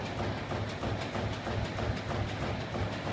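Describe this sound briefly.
Paper blank punching machine for ice cream cone sleeves running steadily, a dense rapid mechanical clatter of the punching stroke.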